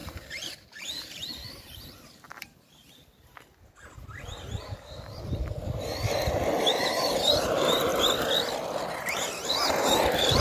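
Arrma Big Rock RC monster truck's electric motor whining in short revving bursts, rising in pitch, as the truck drives and spins its wheels on grass with its front wheel jammed in the grass. A sharp knock is heard near the end.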